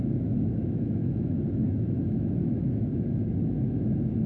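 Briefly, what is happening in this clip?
Steady low rumble of cabin noise inside a Boeing 737-800 airliner: its engines and the air around the fuselage. It holds an even level throughout, with no changes in pitch or power.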